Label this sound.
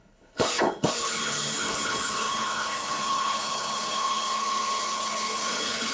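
air drill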